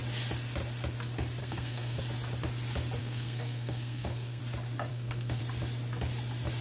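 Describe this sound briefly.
Chopped carrots, onion and spices sizzling in a stainless-steel sauté pan as a wooden spatula stirs them, with frequent short scrapes and taps of the spatula against the pan.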